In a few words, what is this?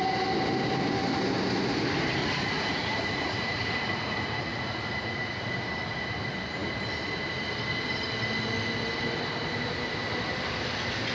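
electric train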